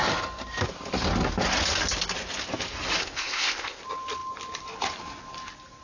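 Footsteps, rustling and knocks of someone moving through debris on the floor, loudest about one and a half seconds in. A faint steady high tone sounds twice, each lasting a second or two.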